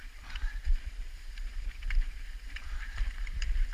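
Cross-country skis sliding over packed snow with a few scattered clicks of ski poles being planted. A steady low rumble of wind on the microphone lies under it.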